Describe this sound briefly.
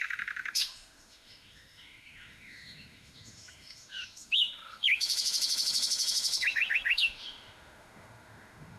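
A songbird singing.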